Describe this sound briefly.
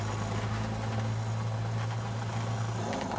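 Cessna 172's piston engine and propeller running steadily while the plane taxis, heard inside the cockpit.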